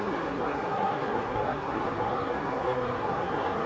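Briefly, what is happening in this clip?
Bristol VR double-decker bus running steadily, heard from inside the passenger saloon: a steady drone with a constant mechanical whine.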